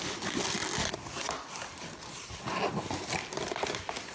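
Packing tape being cut and pulled off a small cardboard box, then the cardboard flaps opened: irregular rustling and scraping with scattered clicks, the loudest a rasping stretch about half a second in.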